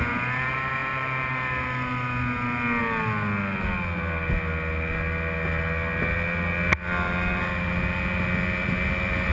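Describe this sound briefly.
Stock outboard racing engine on an A-Stock hydroplane running hard, heard from onboard with wind and water noise.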